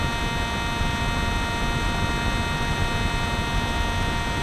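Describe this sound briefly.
Zagi v4 RC flying wing heard from its onboard camera: the electric motor and propeller run with a steady whine of several tones, over wind rushing on the microphone.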